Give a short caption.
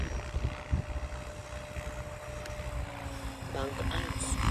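Electric RC helicopter with a brushless X-Nova motor and 715 mm rotor blades, flying.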